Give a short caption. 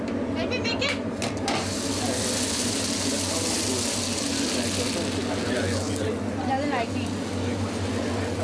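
Background chatter of a crowd in a kitchen over a steady low hum, with a few clinks.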